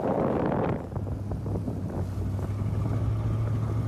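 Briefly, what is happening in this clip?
Toyota Land Cruiser 100's engine running at a steady pace while the SUV drives on a gravel forest road, with wind buffeting the microphone.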